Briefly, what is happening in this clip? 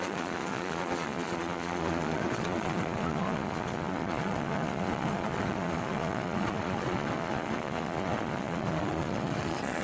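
A Kubota DC70 rice combine harvester running close by as it works through the crop, a steady mix of engine and machinery noise.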